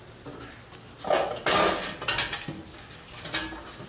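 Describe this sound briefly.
Small handheld rotary tool running against the rusted pressed-steel frame of a toy truck trailer, its high whine wavering in pitch as it bites.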